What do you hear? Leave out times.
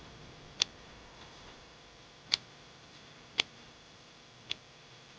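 About eight sharp, separate clicks at uneven intervals as steel T-pins are handled and pushed through damp crochet into a foam blocking mat.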